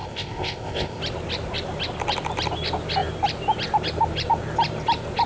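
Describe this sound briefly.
Birds calling in the bush.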